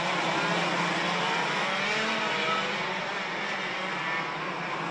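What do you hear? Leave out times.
A pack of 175 cc two-stroke X30 Super Shifter racing karts running together, several engines overlapping and rising and falling in pitch as they rev and change gear.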